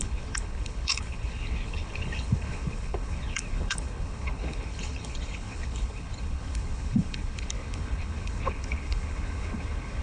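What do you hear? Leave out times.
Underwater sound from a diver's camera housing during a weighted freedive descent: a steady low rumble of water moving past.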